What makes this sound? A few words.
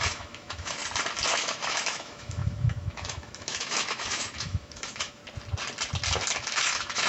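plastic bag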